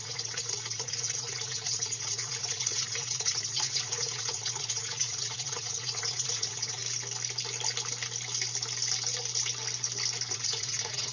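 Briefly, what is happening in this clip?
Water from an aquaponics bell siphon's drain pipe pouring in a steady stream into the fish tank, splashing and bubbling at the surface. The siphon has kicked in and is draining the gravel grow bed. A steady low hum runs underneath.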